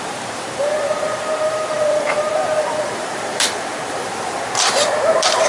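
Eastern coyote howling: one long, nearly level howl starting about a second in and lasting about two seconds, and another beginning near the end. Sharp clicks come in between.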